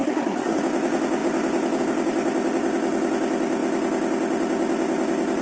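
Simulated towboat diesel engine from a Graupner 2351 sound module, played through the model's speaker. It runs steadily with a fast, even beat while the model is throttled astern.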